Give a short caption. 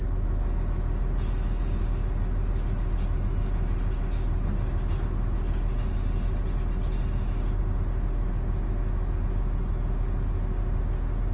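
Diesel engines of a DB class 642 Desiro railcar, heard from inside the passenger compartment, running at a steady idle while the train stands almost still.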